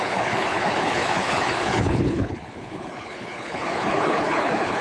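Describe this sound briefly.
Freight train of loaded car-carrier wagons rolling past, wheels clattering over the rails in repeated loud swells.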